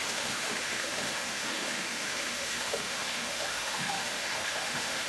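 Water poured from a 5-gallon bucket in a steady stream, splashing into the shallow water of a glass turtle tank.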